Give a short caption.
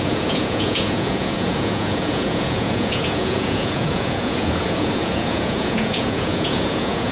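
Running water pouring and splashing onto a plastic cutting board, a steady rush, with a few light clicks.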